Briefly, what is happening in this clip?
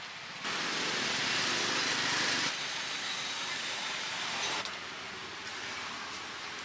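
Noisy street-side ambience with traffic: a steady hiss that changes abruptly several times.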